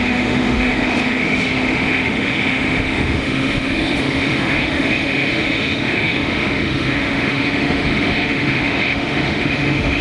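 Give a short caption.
Class 52 'Western' diesel-hydraulic locomotive D1013 working hard under load, its twin Maybach engines heard from an open coach window behind it, along with rushing wind and the running of the train.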